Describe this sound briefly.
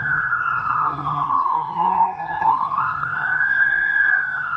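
Fire truck siren wailing.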